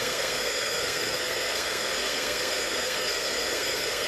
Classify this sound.
Sound effects > Objects / House appliances